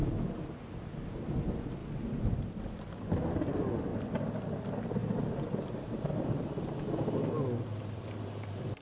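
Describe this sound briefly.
Thunderstorm.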